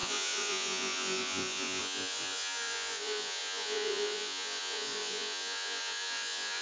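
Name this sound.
angle grinder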